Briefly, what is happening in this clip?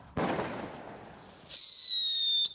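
Ground fireworks fountains spraying sparks with a dense crackling hiss and many sharp pops. Later come short high whistles that fall in pitch, and a few single loud cracks.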